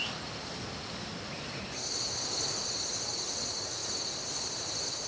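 Chorus of crickets trilling steadily in high-pitched tones, with a second, higher-pitched chorus joining about one and a half seconds in.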